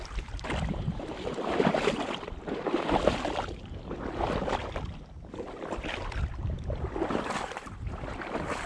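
Paddle strokes moving a canoe through marsh water, a swishing stroke about every second and a half, with wind noise on the microphone underneath.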